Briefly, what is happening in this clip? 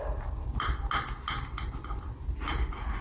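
Kitchen knife cutting into a firm gelatin mold, with several faint sharp clicks as the blade touches the glass plate beneath.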